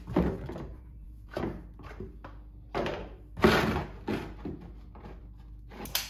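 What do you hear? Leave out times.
Plastic drain tub and plastic funnels being handled, set down and pushed across a tile floor: a string of irregular thunks and knocks.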